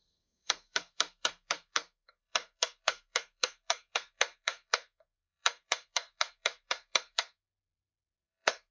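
Small brass-headed hammer tapping a punch to drive the trigger pivot pin into a chainsaw's plastic rear handle. The taps are sharp and quick, about four a second, in three runs with short pauses, then one last tap near the end.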